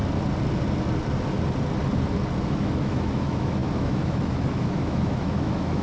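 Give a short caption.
Kubota SVL95-2S compact track loader's diesel engine running steadily while driving a GyroTrac 500HF forestry mulching head: a loud, unbroken mechanical din.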